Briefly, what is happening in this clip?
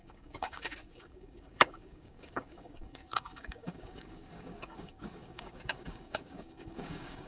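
Crisp fried puri shells cracked open by hand and crunched while eating golgappa, heard as scattered sharp crackles and clicks.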